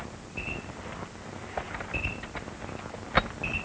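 Night ambience: a short high chirp repeats about every second and a half, with a single sharp click a little after three seconds in.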